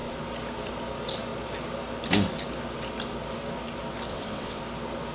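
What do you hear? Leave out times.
Close-miked wet eating sounds: scattered smacks and squelchy clicks as sauce-covered rotisserie chicken is chewed and saucy fingers are licked and sucked.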